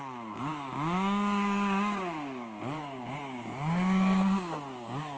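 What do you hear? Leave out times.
Two-stroke chainsaw cutting into wood while carving a log.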